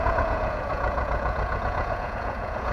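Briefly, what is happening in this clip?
T-25 Vladimirets tractor's two-cylinder air-cooled D-21 diesel running steadily under load as it pulls a plow through the soil.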